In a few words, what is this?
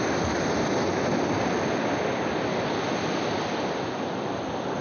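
ocean waves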